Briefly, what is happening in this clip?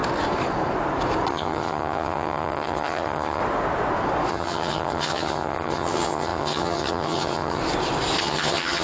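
Small handling sounds over a steady background hiss: a few scattered clicks and taps.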